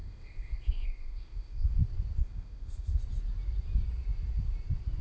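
Light wind buffeting the microphone in uneven gusts, with a few faint bird chirps about half a second in and a thin steady high tone underneath.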